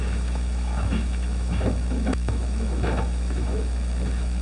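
Steady low electrical hum from the church's sound system, with a few faint murmurs in the room and one sharp click a little past two seconds in.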